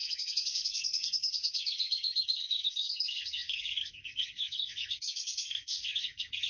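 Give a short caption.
Recording of many small birds chirping and twittering together: a dense, unbroken chorus of high calls.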